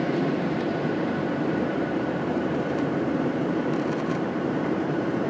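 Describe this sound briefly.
Steady in-flight cabin noise of a jet airliner: an even low rush of engine and air noise with a faint steady hum above it.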